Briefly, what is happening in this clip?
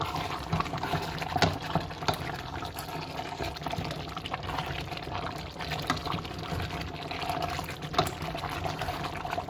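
A plastic spoon stirring thick chicken curry sauce in a stainless steel pot: wet, sloshing stirring with irregular clicks of the spoon against the pot.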